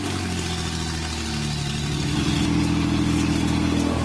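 Porsche 991.2 Carrera 4S twin-turbo flat-six idling steadily just after a cold start, heard through a Fi valvetronic exhaust with catless downpipes.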